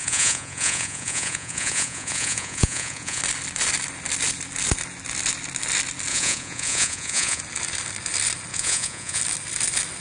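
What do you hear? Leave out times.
Aluminum stick electrode arc welding on aluminum plate.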